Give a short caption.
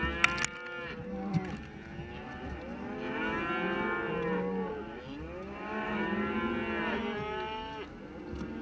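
A herd of beef cattle mooing, many calls overlapping one after another with hardly a pause.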